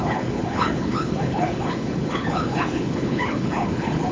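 Dogs barking in quick, short yaps, several a second, over a steady low rumble.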